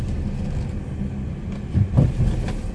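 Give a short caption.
Hyundai Tucson driving slowly, heard from inside the cabin: a steady low rumble of engine and road noise.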